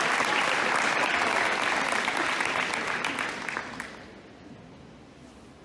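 Audience applause, a crowd of many hands clapping, dying away about three and a half seconds in.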